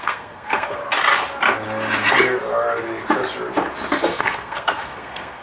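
Paper leaflets and cardboard packaging being handled: rustling with a series of light knocks and taps as items are taken out of a box, the loudest knock a little under one and a half seconds in.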